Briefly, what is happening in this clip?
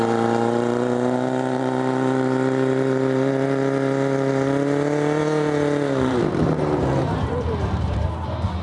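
Portable fire pump's engine running hard under load.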